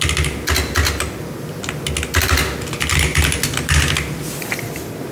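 Computer keyboard typing, faint, in short bursts of keystrokes that stop about four seconds in.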